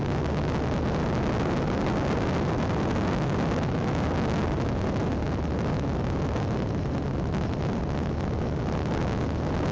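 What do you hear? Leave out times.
Honda NX650 Dominator's single-cylinder four-stroke engine running steadily while riding, heard from on the bike.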